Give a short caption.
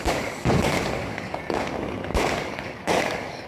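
New Year's Eve fireworks and firecrackers going off all around.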